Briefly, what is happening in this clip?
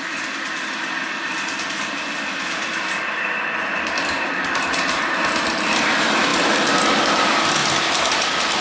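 Model railway locomotive, a model of a 'Ludmila' diesel, running along the track with motor whine and wheel rumble.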